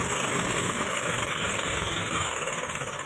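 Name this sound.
tractor engine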